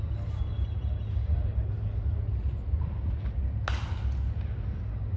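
A pitched baseball smacking into the catcher's mitt: one sharp pop about three and a half seconds in, over a steady low rumble. A voice gives a short call near the end.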